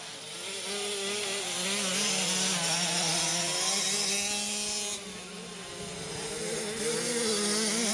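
Small engines of children's mini motocross bikes revving as they ride, the pitch rising and falling with the throttle. It gets louder about half a second in, dips briefly around the middle and swells again near the end.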